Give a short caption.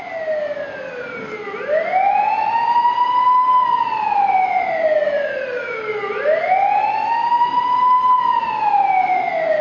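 Wailing emergency-vehicle siren.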